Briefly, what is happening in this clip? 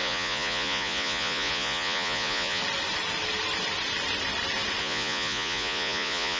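Homemade band sawmill running, its blade cutting lengthwise through a jackfruit log.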